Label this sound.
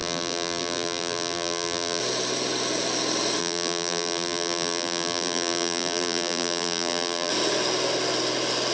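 tractor engine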